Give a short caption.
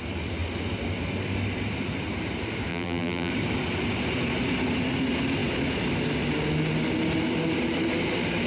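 EN57 electric multiple unit running past along the platform. Wheels rumble on the rails.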